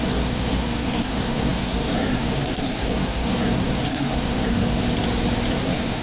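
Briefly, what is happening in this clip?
A dozen or so light clicks of a computer mouse and keyboard, scattered and some in quick pairs, over a steady low hum and hiss.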